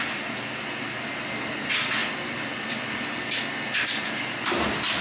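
A few sharp knocks and clatters, the loudest two near the end, over a steady low rumble.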